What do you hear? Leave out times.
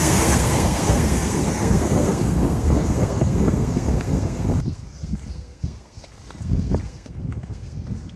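A Great Western Railway Hitachi Intercity Express Train passing close by on diesel power.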